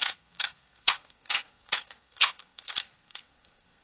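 Threaded aluminium lid being twisted onto a metal roll-film canister, making a run of short, sharp metallic clicks and scrapes, about two a second.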